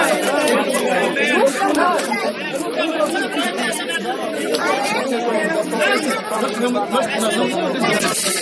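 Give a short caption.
Several people's voices talking over one another, an unbroken background chatter with no single clear speaker.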